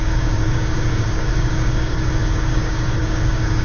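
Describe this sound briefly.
KiHa 110 series diesel railcar's underfloor diesel engine idling, a steady hum heard from inside the rear cab while the train stands still.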